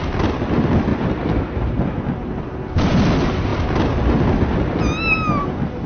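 Thunder with rain: a sudden rumbling crash at the start and another about three seconds in. A kitten meows once near the end.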